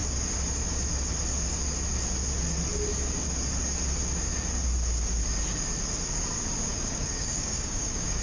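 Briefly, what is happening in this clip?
A steady chorus of night insects, a continuous high trilling.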